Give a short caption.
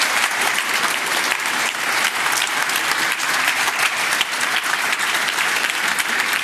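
Large audience applauding steadily, many hands clapping densely and evenly.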